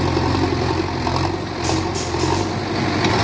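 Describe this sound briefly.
JCB 3DX backhoe loader's diesel engine running steadily under load as the machine, stuck in mud, levers itself with its front and rear buckets.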